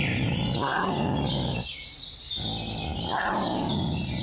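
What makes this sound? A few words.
birds and lion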